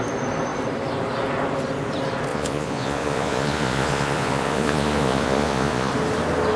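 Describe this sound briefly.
A vehicle engine running steadily.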